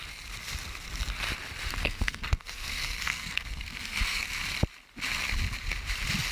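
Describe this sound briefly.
Düden waterfall's falling water rushing and splashing close around the camera.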